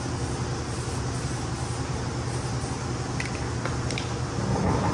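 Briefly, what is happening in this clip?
Steady hum of a machine shop's fans.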